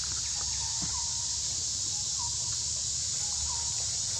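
Steady high-pitched insect drone, with a short rising chirp repeating about every second and a half.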